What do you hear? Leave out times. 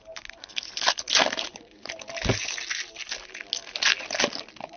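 Foil wrappers of 2016-17 Upper Deck SP Authentic hockey card packs being torn open and crinkled by hand, a loud, dense crackling, with a few low thumps in between.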